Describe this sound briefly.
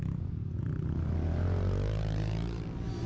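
Mini dirt bike engine running at riding throttle on a dirt track.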